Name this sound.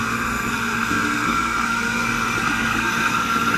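bulldozer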